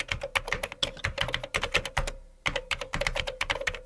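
Computer keyboard typing: a quick, irregular run of key clicks, a brief pause about halfway, then another run, over a faint steady tone.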